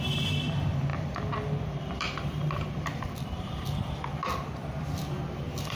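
Metal hinged poori press worked by hand over dough: the lid and handle clack and knock against the press plate in a handful of sharp clicks, one louder about halfway through, over a steady low hum.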